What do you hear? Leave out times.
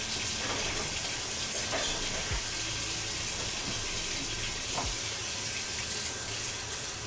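Kitchen tap running into a stainless steel sink during washing up, with occasional clinks and knocks of dishes.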